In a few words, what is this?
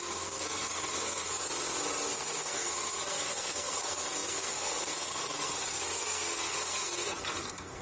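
cut-off saw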